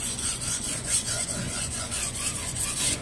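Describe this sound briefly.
Aogami Super steel petty knife blade ground back and forth on a wet #1000-grit Imanishi Arashiyama whetstone, a gritty scraping hiss of rapid strokes.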